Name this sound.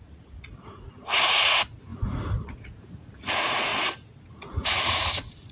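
spray can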